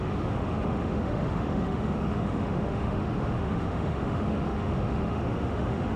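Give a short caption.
John Deere 9670 combine harvesting corn with a 12-row corn head: a steady drone of engine and threshing machinery.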